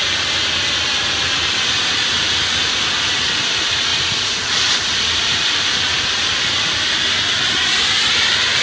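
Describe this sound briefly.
Hot-water pressure washer spraying a high-pressure jet at close range onto a wall to melt off dripped paint: a loud, steady hiss with the machine's engine and pump humming underneath. The hiss's tone sweeps slowly up and down.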